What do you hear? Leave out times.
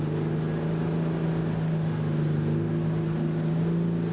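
River jet boat's engine and water jet running hard, heard from inside the enclosed cabin as a steady drone that wavers in pitch.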